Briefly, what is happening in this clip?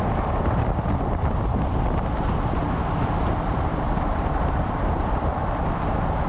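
Car being driven on a race track at moderate speed: a steady mix of engine drone and road and wind noise picked up by a camera mounted on the car.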